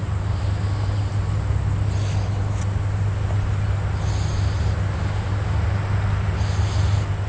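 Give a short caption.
Steady low hum of a small engine idling, unchanging throughout, with a few faint brief hisses above it.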